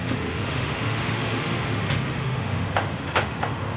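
Metal lathe running with a steady low hum and hiss from its motor and gears, with a few sharp clicks in the second half.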